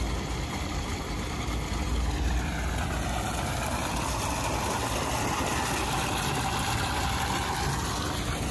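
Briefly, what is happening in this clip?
Steady low engine rumble, with a faint hum that comes and goes.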